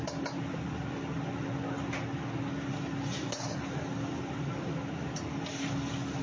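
A steel ladle stirring and scraping gravy in a wok, with scattered clinks of metal on metal, over a loud, steady kitchen roar carrying a constant hum.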